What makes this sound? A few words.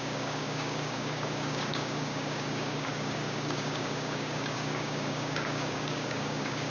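lock pick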